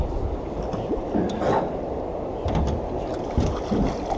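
Steady low rumble of water and wind on the boat, with a few brief knocks.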